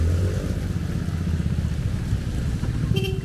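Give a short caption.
Street traffic in the rain.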